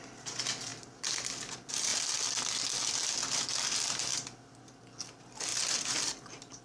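Crinkling of a paper food bag being handled, in several bursts, the longest and loudest from about two to four and a half seconds in.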